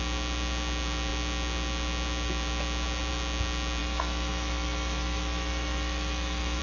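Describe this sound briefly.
Steady electrical mains hum.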